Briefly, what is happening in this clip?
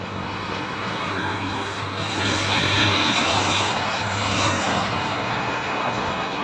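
Road traffic: cars passing on a city street as a steady hiss of tyres and engines.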